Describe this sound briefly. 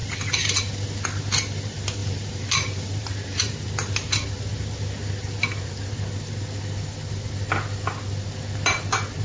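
Chopped onion going into hot olive oil in a nonstick frying pan and sizzling faintly, while a metal spoon scrapes and taps repeatedly against the bowl and pan.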